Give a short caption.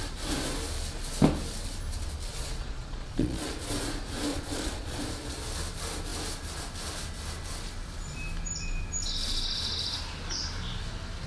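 Thin-nap paint roller rolling paint onto a plywood boat hull, a soft repeated rubbing with each stroke.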